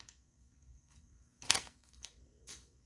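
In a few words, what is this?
foil wrapper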